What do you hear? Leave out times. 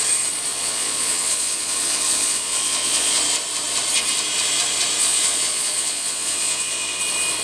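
Large bandsaw running and resawing a curved mahogany bentwood lamination in half lengthwise: a steady cutting noise with a high hiss.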